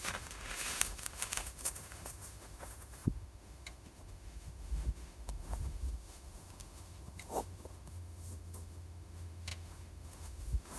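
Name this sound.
outdoor ambience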